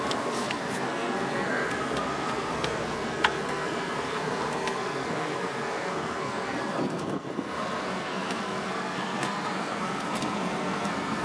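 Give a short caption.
Steady engine, tyre and wind noise inside a classic car's cabin while it drives.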